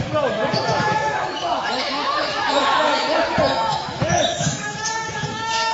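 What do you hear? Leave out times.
Basketball game play on a hardwood court, quiet: the ball bouncing a few times with dull thuds, sneakers squeaking sharply and often on the floor, and players' voices calling out now and then in a large hall.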